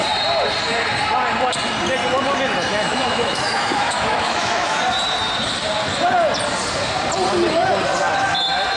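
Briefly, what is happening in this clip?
Basketball game in a large echoing gym: a ball being dribbled on the court, with short high squeaks and unbroken chatter from players and spectators.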